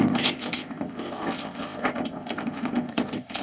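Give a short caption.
Metal lathe's three-jaw chuck turned by hand and its jaws wound in on a bronze bar: a run of rattling, clicking metal-on-metal mechanism noise.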